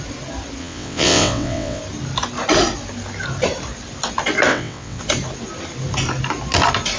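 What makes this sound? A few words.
keyboard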